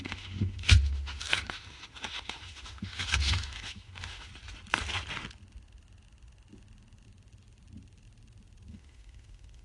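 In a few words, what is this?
paper wrapper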